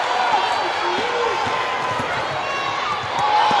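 Steady crowd hubbub in a basketball arena, with a few faint voices calling out and the soft knocks of a basketball being dribbled on the hardwood court.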